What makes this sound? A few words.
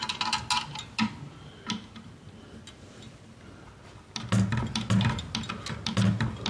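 screwdriver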